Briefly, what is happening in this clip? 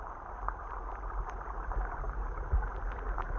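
Muffled rush of moving stream water heard through a submerged camera, with a steady low rumble and many small crackles and ticks.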